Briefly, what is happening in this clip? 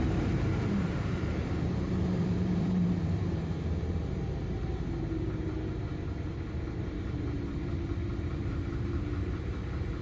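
Interior sound of a LiAZ-5292.21 diesel city bus.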